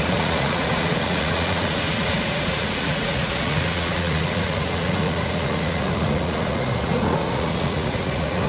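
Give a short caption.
F/A-18F Super Hornet's twin General Electric F414 turbofan engines running at taxi power: a steady jet whine with thin high tones over a constant rush.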